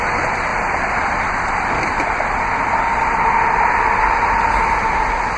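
2002 Land Rover Freelander's 2.5-litre V6 running, a steady engine and road hum with a faint tone that strengthens and rises a little midway.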